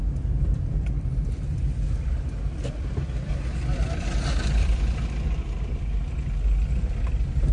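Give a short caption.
Steady low rumble of a car's engine and tyres heard from inside the moving car.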